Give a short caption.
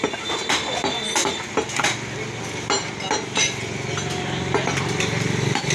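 Butcher's cleaver striking beef and a wooden log chopping block: sharp, irregular knocks, sometimes several in quick succession.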